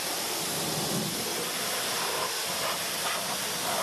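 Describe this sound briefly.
Pressure washer jet hissing steadily as it sprays a car wheel and tyre, rinsing off cleaner foam.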